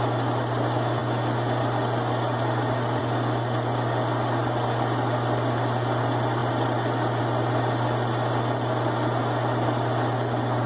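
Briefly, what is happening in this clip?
A drilling machine running steadily as its cutter bores a hole through thick steel plate.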